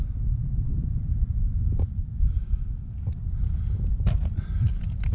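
Wind buffeting the microphone: a steady low rumble that wavers in strength, with a few faint clicks over it.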